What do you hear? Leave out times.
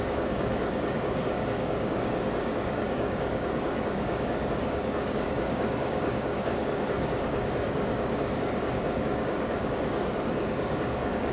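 Taiwan Railway diesel-electric locomotive idling, a steady unbroken engine drone with a constant hum.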